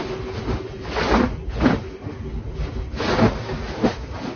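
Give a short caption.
A bed sheet rustling and swishing in irregular bursts as it is shaken out and folded by hand.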